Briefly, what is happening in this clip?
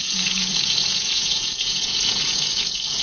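Gyoza frying in oil in a non-stick pan: a steady, high sizzle.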